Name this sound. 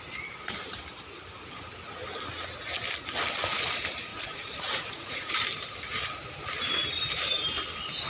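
footsteps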